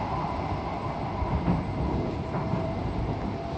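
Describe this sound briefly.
Running noise inside an SMRT C151C metro car at speed: a steady rumble of wheels on rail with a faint, steady whine.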